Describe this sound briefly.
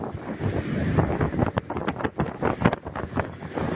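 Heavy wind buffeting a phone microphone on the open load bed of a moving truck, over the truck's running and road noise. Many short knocks and rattles run through it.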